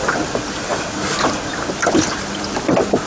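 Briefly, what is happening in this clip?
Canoe moving slowly under an electric trolling motor: water lapping and knocking at the hull, with scattered sharp clicks and thumps over a faint steady hum.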